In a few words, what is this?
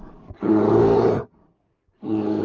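animal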